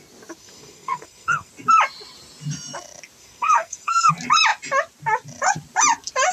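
Week-old German Shepherd puppies squeaking and whimpering in short, high cries, coming thick and fast from about three and a half seconds in: a pup fussing and looking for its absent mother.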